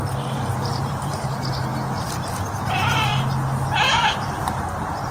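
Two short animal calls, about a second apart, a little past the middle, over a faint steady low hum.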